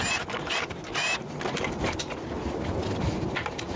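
Cordless ratchet running in about four short bursts, half a second apart, on bolts at the front of a V8 engine, followed by quieter clicks and taps of tools on metal.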